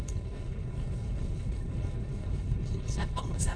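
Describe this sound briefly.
Steady low rumble of a car's engine and tyres heard from inside the cabin while driving on a city street, with a few stretches of quiet talking.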